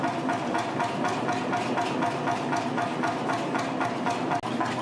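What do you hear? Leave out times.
1928 H.S.C.S K35 tractor engine running steadily with a fast, even beat.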